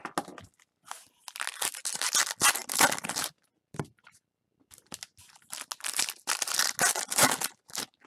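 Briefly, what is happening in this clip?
Foil trading-card pack wrappers being torn open and crinkled, in several bursts of rustling and crackling.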